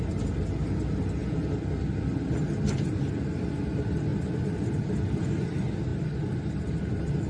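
Steady low rumble of a goods pickup truck's engine and tyre noise, heard from inside the cab while it drives along a rough road.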